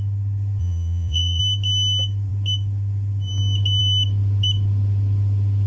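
Xiaomi M365 electric scooter's warning beeper sounding its error 21 code, two long beeps and one short beep, repeated about every two seconds: the signal for a battery communication error. A steady low hum runs underneath.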